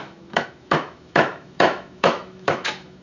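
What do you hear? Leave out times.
Hammer knocking on the frame of a mahogany chair to drive a glued joint at the back apart.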